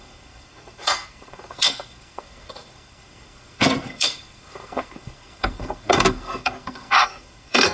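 Hockey skate being handled and clamped into a skate sharpener's holder: a series of sharp clacks and knocks, a few at first and then bunched together, with a heavier thud about five and a half seconds in.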